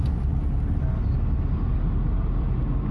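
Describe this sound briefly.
Cabin sound of a Maruti Suzuki Alto K10 driving: the small three-cylinder petrol engine and tyres on the road make a steady low rumble.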